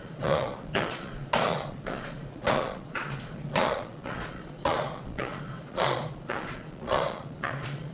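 Rhythmic footfalls and breaths of a man doing marching knee raises on a thin exercise mat over tile, about two a second with every other one louder, over a faint steady low hum.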